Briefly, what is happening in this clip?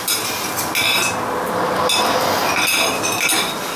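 Metal table knife and fork clinking against a plate, about a dozen short, sharp clinks at uneven intervals.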